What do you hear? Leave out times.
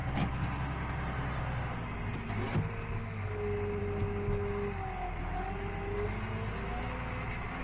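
McCormick G135 Max tractor engine running steadily under load while ploughing, heard from inside the cab.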